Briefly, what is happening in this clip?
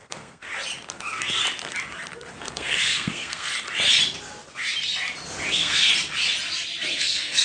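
A large flock of mynas calling all at once, a dense chatter of squawks and chirps, with wingbeats as birds fly in to feed. The chorus breaks off abruptly for a moment a few times.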